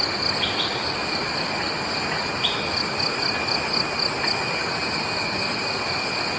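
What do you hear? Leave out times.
Steady chorus of forest insects trilling at several pitches, one trill pulsing rapidly.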